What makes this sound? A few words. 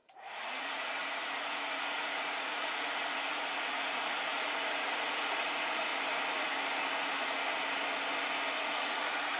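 hair dryer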